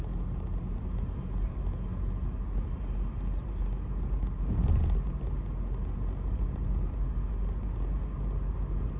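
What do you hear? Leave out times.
Car driving along a city street, heard from the car: steady low road and engine rumble.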